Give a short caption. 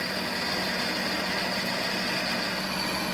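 Metal lathe running, its cutting tool turning down the rusty surface of a steel CV axle shaft to bright metal.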